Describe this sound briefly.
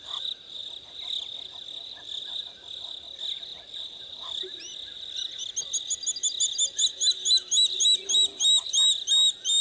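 Night chorus at a waterhole: crickets trilling steadily, with scattered frog-like clicks.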